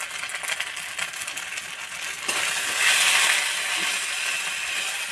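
Ginger-garlic paste and ground spices frying in hot oil in a metal wok, sizzling as a metal spatula stirs and clinks against the pan. About two seconds in, the sizzle grows suddenly louder, then slowly eases.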